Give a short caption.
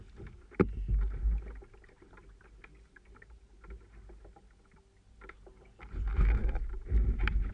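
Sea water splashing and slapping against a paddle ski, with wind rumbling on the microphone and scattered sharp knocks.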